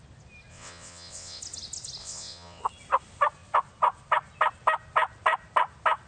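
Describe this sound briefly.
Turkey yelping.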